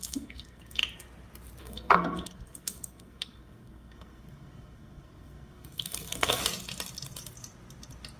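Hot oil in a lidded frying pan spitting and crackling in scattered pops as balls of ice cream deep-fry, with a quiet lull in the middle and a denser spell of crackling about five and a half seconds in.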